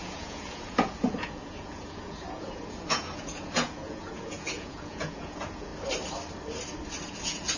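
A glass lid set down on a frying pan of stir-fried celery, with a couple of knocks about a second in. After that come irregular sharp ticks and pops from the covered pan as it cooks, over a faint steady hiss.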